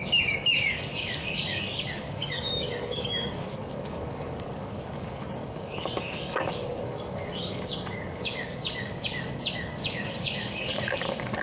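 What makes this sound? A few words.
bird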